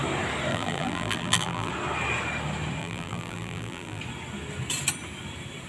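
A steel ladle clinking a couple of times against an aluminium wok of simmering seblak soup, with a few more sharp clicks later, over a steady low rumble.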